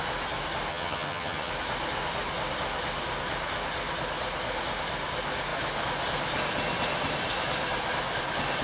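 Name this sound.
hammer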